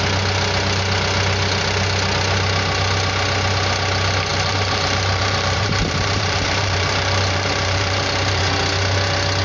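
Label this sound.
bulldozer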